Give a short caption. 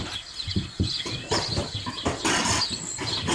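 Small birds chirping continually in the background.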